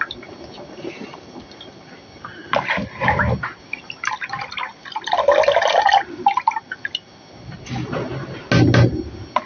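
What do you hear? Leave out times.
Chicken stock boiling in a wok, with drips and splashes coming in short bursts as soaked basmati rice is tipped in.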